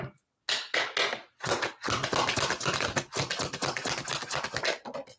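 A deck of oracle cards shuffled by hand: a rapid, uneven run of papery card clicks and flicks. It starts about half a second in and breaks off briefly near the end.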